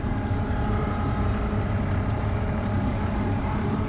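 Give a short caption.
ASV RT-40 compact track loader's diesel engine running under way, heard from inside the operator's cab, with a steady hydraulic whine over the engine rumble.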